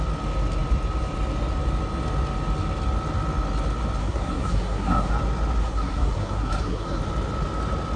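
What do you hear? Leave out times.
Inside a moving vehicle, the engine and tyres run as a steady low rumble, with a sustained whine that drifts slowly up and down in pitch.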